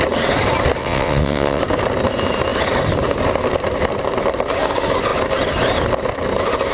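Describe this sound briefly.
Traxxas E-Maxx electric RC monster truck driving fast over grass, heard from its onboard camera: the electric motors and drivetrain whine with a steady rushing noise from the ride.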